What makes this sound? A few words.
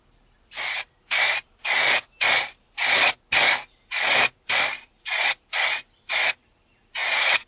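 spray can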